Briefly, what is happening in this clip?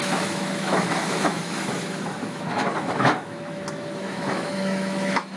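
Excavator engine running with a steady hum over churning, splashing water, with several sharp knocks or splashes.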